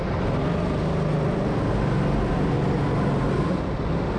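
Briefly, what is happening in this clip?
Go-kart heard from onboard as it laps an indoor track, its motor rising and falling in pitch with speed, with several short tyre squeals through the corners.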